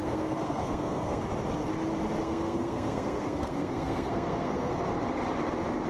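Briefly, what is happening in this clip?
Oval-track race car's engine at racing speed, heard on board over heavy wind and road rush. The pitch climbs and drops in repeated waves as the car accelerates and lifts.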